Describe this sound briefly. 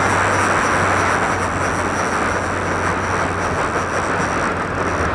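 Steady rushing of river water flowing over shallow riffles and a low spillway.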